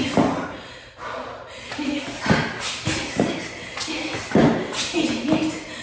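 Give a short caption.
Sneakers tapping and scuffing on a foam exercise mat in a quick irregular run of steps as the feet are thrown forward past the hands in V-mountain climbers, with short breathless voice sounds from the exerciser on the reps.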